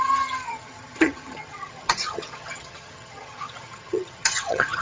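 Water poured into a pan of chicken curry masala that has been fried dry, a short splash about four and a half seconds in, with two sharp knocks earlier.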